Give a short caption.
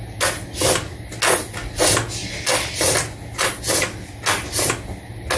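Plastic nozzle of a grout-filled hair-dye applicator bottle rubbing back and forth along ceramic tile joints, pressing grout into the gaps.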